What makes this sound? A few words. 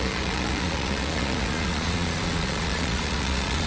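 car engine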